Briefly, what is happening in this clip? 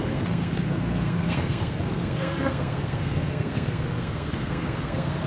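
Steady, high-pitched drone of an insect chorus, holding two even pitches without a break, over a low background rumble.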